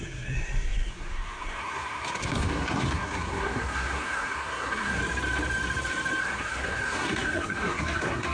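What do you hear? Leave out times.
Natural-gas automated side-loader garbage truck lifting and dumping a cart: a steady hydraulic whine from the arm as it works.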